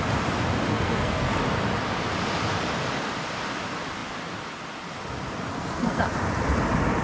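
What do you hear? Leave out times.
Surf washing onto a beach.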